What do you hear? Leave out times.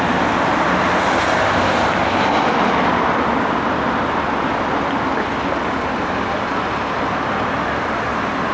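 Road traffic on a busy street.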